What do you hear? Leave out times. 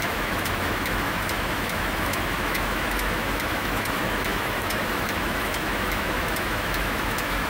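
1972 Warmink 8-day mantel clock movement ticking faintly.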